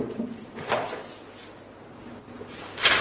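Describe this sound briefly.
Books and papers being handled: four short knocks and rustles as they are picked up, shifted and leafed through. The first is the loudest and duller, and the later ones are papery swishes.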